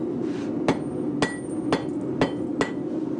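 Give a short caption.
Hammer blows on a glowing steel block on an anvil, each strike with a high ring.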